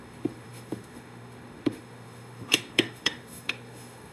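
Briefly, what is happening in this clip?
Aluminium soft-plastic bait mold being opened by hand, its metal plates knocking and clinking together in a series of short, sharp clicks.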